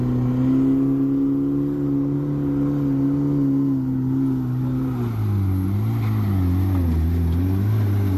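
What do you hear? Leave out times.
Engine of a laden small pickup truck labouring up a steep grade in low gear.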